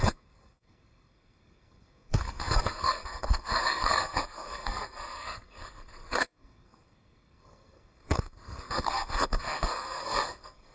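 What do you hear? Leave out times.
Wind and handling noise on a handheld action camera's microphone as it is swung around, with rubbing and knocking against the hand. It comes in three stretches that start and stop abruptly with sharp clicks, separated by dead silence.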